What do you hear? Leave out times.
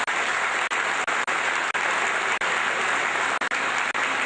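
Audience applauding steadily in a hall.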